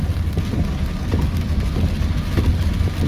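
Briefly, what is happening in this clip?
Rain and road noise heard from inside a moving car: a steady low rumble of tyres and engine under a fainter hiss of rain on the roof and windscreen.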